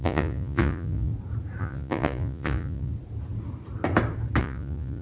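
Soft footfalls of sneakers on the floor during repeated lunge jumps, coming in pairs about half a second apart roughly every two seconds as each step back is followed by a knee-drive hop and landing. A faint steady low hum runs underneath.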